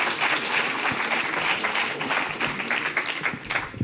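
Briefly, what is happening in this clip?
Audience applauding.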